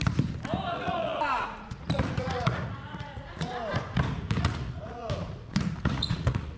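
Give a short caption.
Indoor volleyball play in a large gym: repeated sharp slaps of the ball off players' hands and arms, with short squeaks and players calling out between hits, echoing in the hall.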